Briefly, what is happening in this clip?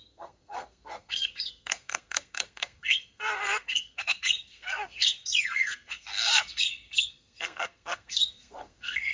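Young Javan myna (jalak kebo) singing nonstop: a rapid, varied jumble of harsh squawks, sharp clicks and short whistled notes that slide up and down.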